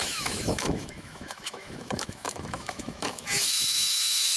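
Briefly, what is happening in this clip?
Plunge router cutting a worktop-bolt recess through a worktop jig into a chipboard worktop. Light clicks and knocks come first.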